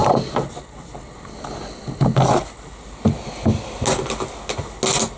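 Plastic lip gloss tubes clicking and clattering as they are picked up and tossed aside, in several separate short knocks with quiet gaps between, the loudest at the start and about four and a half seconds in.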